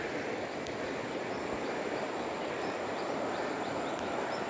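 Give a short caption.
Outdoor rural ambience.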